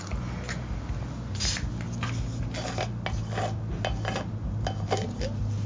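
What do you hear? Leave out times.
A glass liquor bottle is handled and uncapped, giving scattered light clicks, taps and small clinks of glass and cap.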